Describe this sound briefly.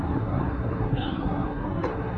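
Motorcycle engine running under busy street traffic noise, with several short vehicle horn beeps.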